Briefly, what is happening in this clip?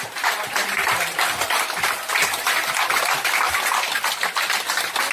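A crowd clapping continuously in a large room, with some voices calling out among the claps.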